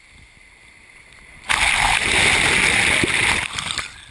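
Sea water rushing and splashing over a GoPro camera housing as it dips into the bow wave beside a sailboat's hull: faint water hiss at first, then a sudden loud rush of water starting about one and a half seconds in and lasting about two seconds, followed by a few sharp splashes near the end.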